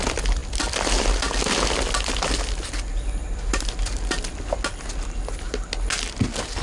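Machete chopping into plant stems: a series of sharp, separate chops at irregular intervals.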